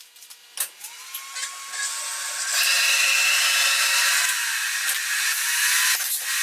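CNC milling machine running with nothing cutting: a steady high whine starts about a second in, and a strong hiss comes in about three seconds in, with a few light clicks as stock is handled at the spindle.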